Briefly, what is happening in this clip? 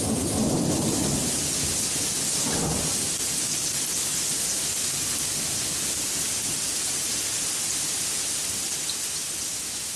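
Steady heavy rain with thunder.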